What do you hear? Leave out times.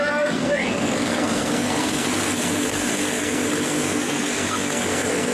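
Several box-stock racing kart engines running in a race, their pitches rising and falling over one another as the karts accelerate and back off around the track.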